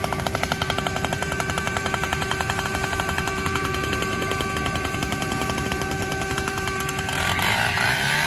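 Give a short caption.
Handheld rotary rescue saw running at full speed.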